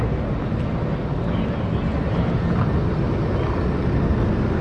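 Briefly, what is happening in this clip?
Ambience of a busy pedestrian street: a steady low rumble, with passers-by talking mixed in.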